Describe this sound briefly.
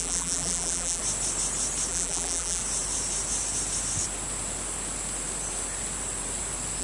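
Crickets chirring in a dense, steady high-pitched chorus with a fine rapid pulse.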